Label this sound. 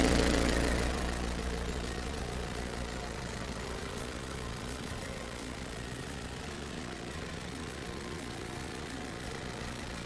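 truck engine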